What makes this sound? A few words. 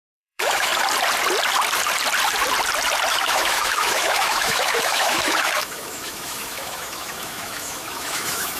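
river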